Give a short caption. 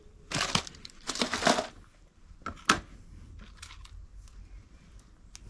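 Intermittent handling noises from food preparation: soft rustles and small clicks.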